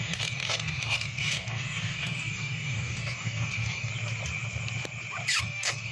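A pot of snails in coconut milk simmering over a wood fire, with soft bubbling and crackling and a couple of louder pops near the end, under a steady high chirring of crickets.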